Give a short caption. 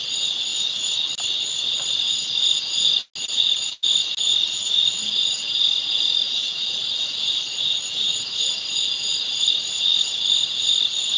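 Chorus of night insects: a steady, high-pitched, rapidly pulsing trill.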